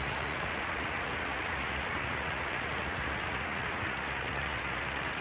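Studio audience applauding, a steady even clatter of clapping that dies away at the end.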